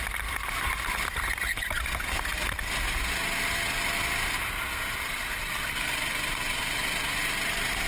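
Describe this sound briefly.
Racing kart engine running hard on track, heard from a helmet-mounted GoPro with a loud rush of wind and rough buffeting over the microphone.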